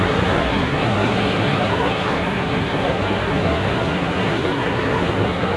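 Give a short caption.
Sea surf washing and breaking against rocks: a steady, even rush of noise.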